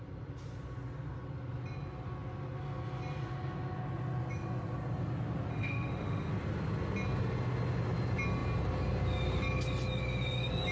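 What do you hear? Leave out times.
Metra F40PH-3 diesel locomotive, an EMD 16-cylinder two-stroke, running as it approaches and passes close by at the head of a commuter train, growing steadily louder.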